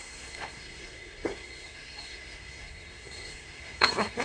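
A wooden spoon stirring and scraping inside a cast iron pot: a few light clicks at first, then a quick run of louder scrapes and knocks against the pot's walls about three and a half seconds in.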